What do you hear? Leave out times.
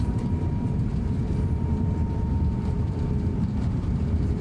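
Steady cabin rumble inside a Japan Airlines Airbus A350-900 as it taxis, from its Rolls-Royce Trent XWB engines at taxi power, with a faint steady tone above the rumble.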